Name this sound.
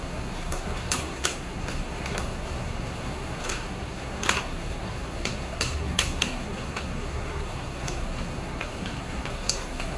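clamp hardware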